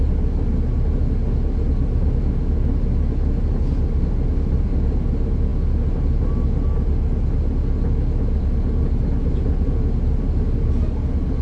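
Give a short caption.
Caterpillar C13 diesel engine of a NABI 416 transit bus, heard from the rear seats inside the bus: running steadily.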